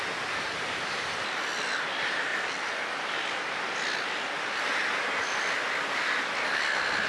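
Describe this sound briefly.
Steady wash of breaking surf and wind.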